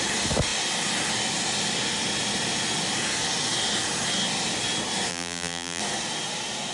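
ASI 0133 recessed stainless-steel hand dryer blowing at full power, a loud steady rush of air with a faint high whine. The air shuts off and winds down near the end once the hands are taken away.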